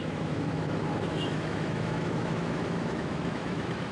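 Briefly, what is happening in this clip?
Passenger train shunting slowly, with the steady low rumble of its diesel locomotive and the rolling coaches.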